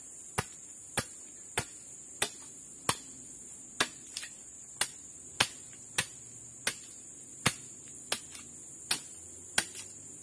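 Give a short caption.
Machete blade striking into forest soil again and again, digging a hole for a wooden post.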